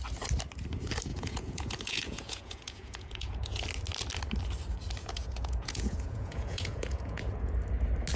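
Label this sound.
foil wrapper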